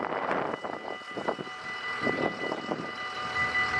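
Level-crossing warning bell ringing continuously, a steady high metallic ring over a background of vehicle noise and scattered murmuring.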